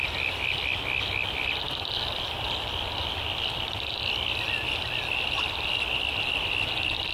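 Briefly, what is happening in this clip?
Frog chorus.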